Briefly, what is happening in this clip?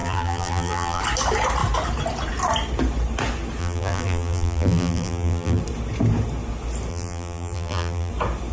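Kitchen handling noises: scattered light clicks and knocks of a plastic spoon and small containers being handled.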